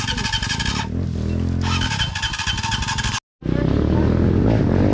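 Dirt bike engine running on the trail. The sound cuts out completely for a moment about three and a half seconds in, then the engine carries on.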